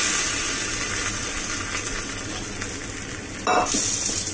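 Hot tempering oil with mustard seeds, dried red chillies and curry leaves sizzling as it is poured onto coconut chutney with curd; the sizzle fades gradually. A short knock comes near the end.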